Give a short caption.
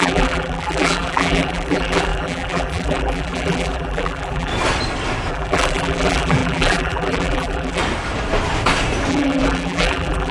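Passenger train coach running over the track, its wheels clacking irregularly over rail joints and points above a steady rumble and rattle of the carriage, heard from the open coach door.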